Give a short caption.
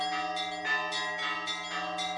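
Bells of many different pitches struck in quick succession in a dense, continuous peal, with a low steady hum beneath.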